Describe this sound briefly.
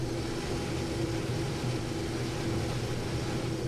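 Combine harvester running steadily at full throttle while harvesting corn in first gear: an even engine and machinery drone, a low hum with a higher tone held over it.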